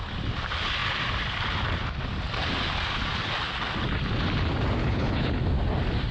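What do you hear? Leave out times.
Wind buffeting a body-worn camera's microphone during a downhill ski run, with the hiss of skis sliding on snow.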